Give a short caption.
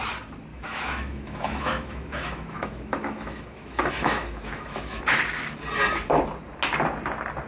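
Irregular rubbing, scraping and knocking of an electrical wire being measured out and handled by hand.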